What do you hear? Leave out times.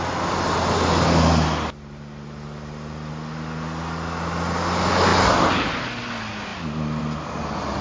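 An LDV van's engine running with tyre noise as it drives through bends and passes by, swelling as it nears.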